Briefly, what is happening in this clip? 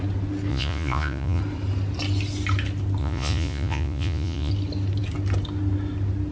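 Lemon juice dripping and splashing into a stainless steel pot holding a shallow layer of water as a lemon is squeezed by hand: scattered small drips, over a steady low hum.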